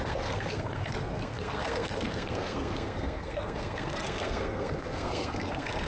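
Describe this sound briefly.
Ocean surf washing on the beach: a steady rush of water noise that swells and fades.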